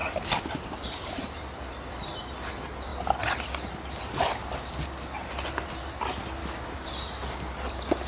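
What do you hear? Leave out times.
Two Dalmatians play-fighting on grass: scuffling and irregular thuds of their paws as they rear up and tussle.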